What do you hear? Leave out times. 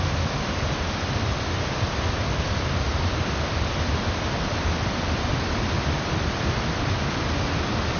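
Steady rush of a waterfall and rocky rapids on a brook, growing gradually louder.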